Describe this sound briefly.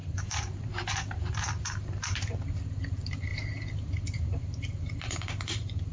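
Cat crunching dry treats.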